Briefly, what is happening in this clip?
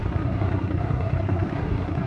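Farm tractor engine running steadily while pulling a wagon, heard from the wagon just behind it.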